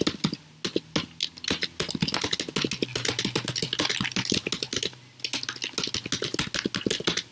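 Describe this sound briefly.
Typing on a computer keyboard.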